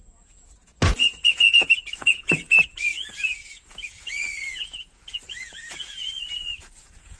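A single sharp smack about a second in, a thin stick striking a bare back, followed by a high warbling tone with scattered clicks that runs on for several seconds.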